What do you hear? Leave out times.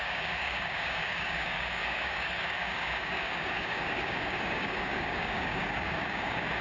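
Freefall wind rushing over a GoPro camera's microphone: a loud, steady rush with no let-up.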